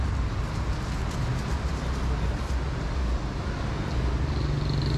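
Steady road traffic noise with a heavy low rumble; about four and a half seconds in, a vehicle's low engine hum and a faint high whine come in.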